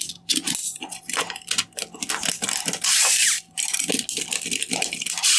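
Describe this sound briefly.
Torx screwdriver backing T20 screws out of a plastic headlight lens bracket.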